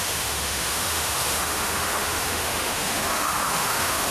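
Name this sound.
wind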